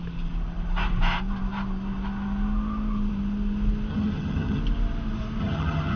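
Rotrex-supercharged Toyota 2ZZ four-cylinder engine heard from inside the Celica's cabin on track, its note climbing slowly and steadily as the car accelerates, over a low road rumble. A few short clicks sound about a second in.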